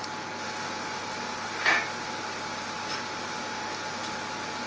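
Onions and spices frying in a pot on a gas hob: a steady sizzling hiss with a faint steady hum under it, and one brief louder crackle about two seconds in.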